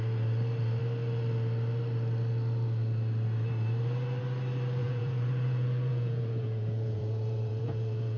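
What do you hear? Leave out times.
Case backhoe loader's diesel engine running steadily under load as its front bucket pushes through deep packed snow, its pitch stepping up and down a few times.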